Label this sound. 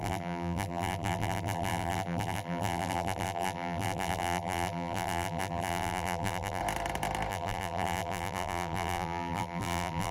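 motorcycle engine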